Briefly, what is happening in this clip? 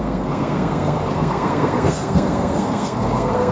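Hong Kong MTR Light Rail car running at close range, a steady rumble of motors and wheels on rail.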